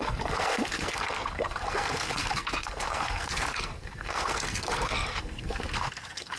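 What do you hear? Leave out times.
Water splashing and trickling in irregular surges.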